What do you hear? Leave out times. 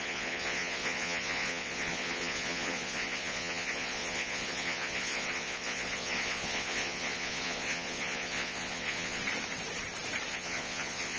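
Heavy rain with hail falling onto a road and hail-covered ground, a steady, dense hiss.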